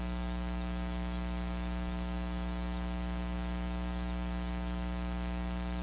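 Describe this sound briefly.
Steady electrical mains hum in the camera's audio feed: a constant low drone with a long ladder of even overtones. Faint, high wavering sounds come and go above it.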